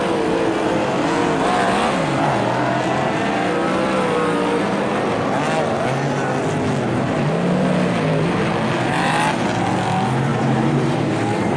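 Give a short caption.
A field of V8-engined superstock cars running on a dirt speedway oval, several engines overlapping, their notes rising and falling as they accelerate and back off through the turns.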